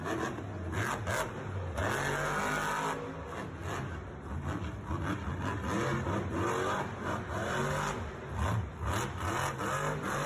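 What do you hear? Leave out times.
Monster truck's supercharged V8 revving hard and repeatedly, the pitch climbing and dropping over and over as the truck drives its freestyle run.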